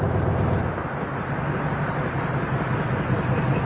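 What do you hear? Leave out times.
A car engine running with a steady low rumble as it drives off.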